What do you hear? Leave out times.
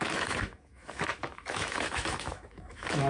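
Packing wrap and a plastic parts bag crinkling and rustling as they are handled and opened, in irregular bursts.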